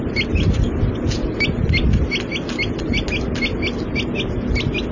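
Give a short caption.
Baby chick peeping steadily.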